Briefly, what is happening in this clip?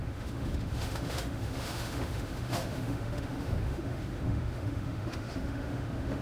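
Long-distance passenger train carriage running on the rails, heard from inside the compartment: a steady low rumble with scattered sharp clicks and knocks.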